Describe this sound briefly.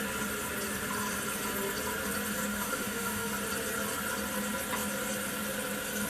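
Toilet refilling after a flush: a steady hiss of water running through the tank's fill valve. The refill tube is back in the overflow, so the bowl is filling back to its proper level.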